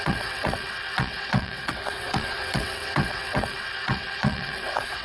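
A wrench clicking on a car battery terminal clamp as the clamp nut is worked: sharp metal clicks, about two to three a second, stopping near the end.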